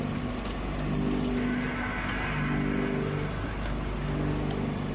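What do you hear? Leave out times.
Machinery hum with low tones that pulse on and off in a repeating pattern.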